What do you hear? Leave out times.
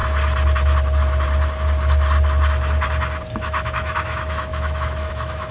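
A drawing tool rubbed back and forth on paper in many short scratchy strokes, blending the shading on a drawn face.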